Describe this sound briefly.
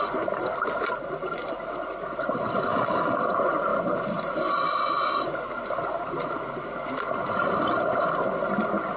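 Scuba regulator breathing heard underwater.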